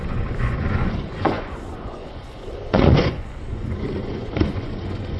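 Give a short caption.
Skateboard wheels rolling on asphalt during a backside heelflip.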